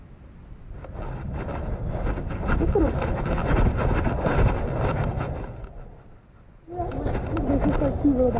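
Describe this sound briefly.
Wind rumbling on an outdoor camera microphone, mixed with handling and walking noise.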